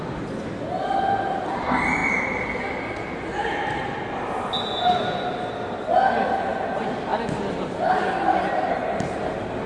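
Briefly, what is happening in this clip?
Ecuavoley rally on a wooden indoor court.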